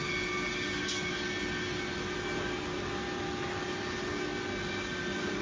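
CNC router's 6 kW HSD spindle running at speed, a steady multi-tone whine over a rushing machine noise, with one short high tick about a second in.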